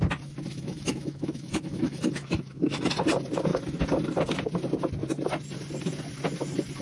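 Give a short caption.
Many small irregular clicks, taps and scraping of plastic and metal parts being handled inside an old rewirable fuse box, as the fuse-carrier brackets are swapped for replacement brackets to take miniature circuit breakers.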